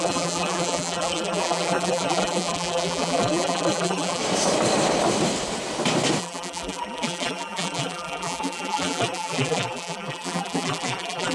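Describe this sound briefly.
Electric train running past with the whine of its VVVF inverter and traction motors shifting in pitch.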